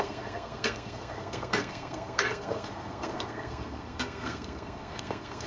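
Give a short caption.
Metal ladle clinking and scraping against a metal kadai while stirring drumstick pieces frying in oil.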